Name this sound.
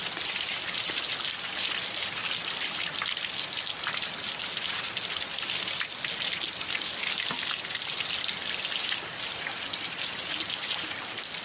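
pouring water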